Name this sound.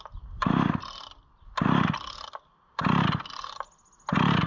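chainsaw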